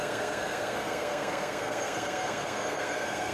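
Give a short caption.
Handheld 1000-watt hot-air blower running steadily, a constant fan rush with a faint high whine, blowing hot air onto bedding-compound resin to warm and thin it for mixing with the hardener.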